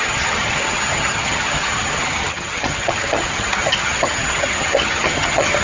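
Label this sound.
peeling food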